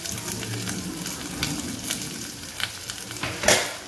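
Sliced onions and green chillies sizzling in hot oil in a stainless steel pressure cooker, freshly added, with scattered crackles. One sharp, louder crack comes about three and a half seconds in.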